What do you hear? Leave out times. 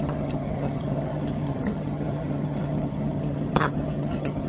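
Steady low background hum with a few faint metal clicks and taps as a gasket is pried into place between steel pipe flanges and a bolt is handled.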